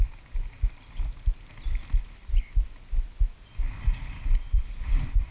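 Low, even thumping on the microphone about three times a second, with a short hissing swish about three and a half seconds in as the fly line is cast out.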